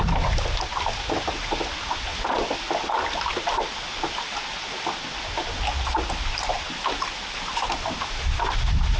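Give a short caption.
Bamboo poles of a floating raft knocking and rubbing together, with the rustle of bamboo lashing strips being pulled and tied around a crosspiece.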